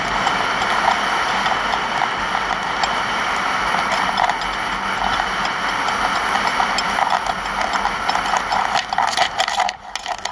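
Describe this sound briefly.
Skis scraping and hissing over groomed snow during a downhill run, with wind on the microphone.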